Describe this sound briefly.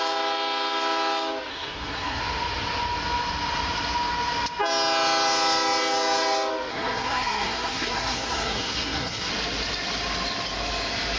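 Diesel freight locomotive horn sounding a chord of several notes in a series of blasts, three long and two short, for a grade crossing, over the steady rumble and clickety-clack of freight cars rolling past.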